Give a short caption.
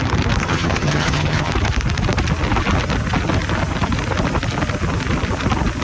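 Boat running at speed on open water: a steady rush of wind buffeting the microphone and spray hissing off the wake, with the Yamaha V MAX 250 outboard's low hum underneath.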